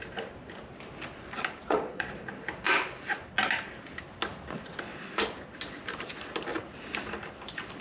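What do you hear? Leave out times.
Irregular clicking, tapping and scraping of a small hand tool and plastic parts as a throttle body and its wiring are worked loose from an engine, with a few sharper snaps standing out.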